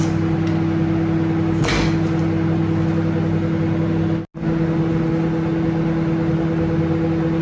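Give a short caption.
Kenwood microwave oven running with a steady hum while cooking fish, with a few sharp clicks over it.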